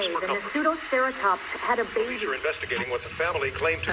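Indistinct voices from a film's dialogue track playing back, heard with a radio-like thinness.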